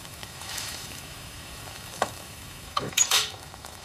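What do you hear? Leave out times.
Sugar and water cooking into caramel in an enamel milk pan.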